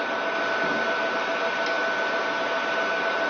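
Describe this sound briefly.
Steady mechanical hum with a constant two-tone whine from the opened helium leak detector's running machinery, with a handful of sharp metallic clicks and taps from tools and parts being handled.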